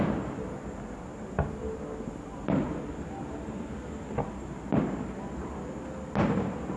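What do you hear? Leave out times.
Aerial firework shells bursting in a series of sharp bangs, about eleven in all at irregular intervals, each with a short echoing tail.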